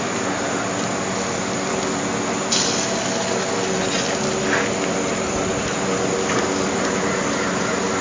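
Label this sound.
machine hum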